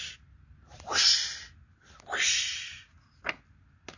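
Three breathy whooshes made with the mouth, imitating a sword swinging, about a second apart; the middle one is loudest. A short click follows near the end.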